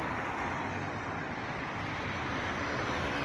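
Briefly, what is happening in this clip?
Street traffic noise of cars passing.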